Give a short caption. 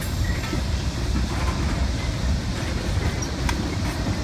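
Freight train of tank cars and a covered coil steel car rolling past.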